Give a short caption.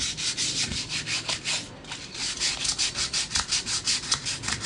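Wood being sanded by hand with sandpaper, rapid back-and-forth scraping strokes.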